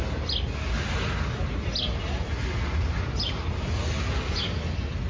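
Double-stack container freight train rolling past with a steady low rumble. A bird gives a short falling chirp about every second and a half over it.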